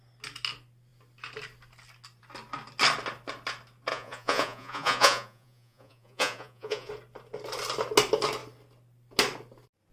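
Hard plastic sewing-machine accessory box and its tray of presser feet and needles being handled: irregular rattling, clicking and knocking of plastic parts and the small accessories in them.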